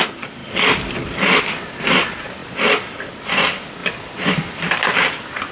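A crunchy crinkle-cut potato chip is bitten into, then chewed, with short crunches about every two-thirds of a second. Near the end there is a longer rustling noise.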